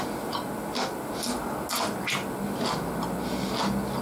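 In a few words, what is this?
chewing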